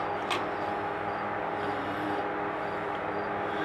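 Steady room hum made of several steady tones, with one sharp click about half a second in.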